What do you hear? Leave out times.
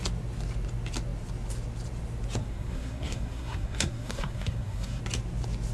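2019 Bowman baseball cards being flipped through one by one by hand: irregular soft clicks and snaps of card edges sliding off the stack, over a steady low hum.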